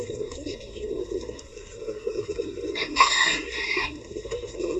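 Domestic pigeons cooing softly and steadily. About three seconds in, a chicken gives a brief call.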